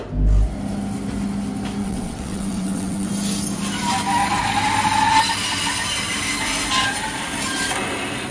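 Bandsaw switched on: the motor starts with a thump and runs with a steady hum. From about three seconds in, the blade cuts into a bark-covered log, adding a loud rasping hiss with a wavering whine. The cutting eases off near the end, leaving the saw running.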